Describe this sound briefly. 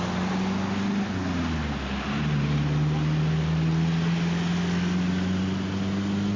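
Airbus A320-200's twin jet engines running at taxi power: a steady hum with a hiss over it.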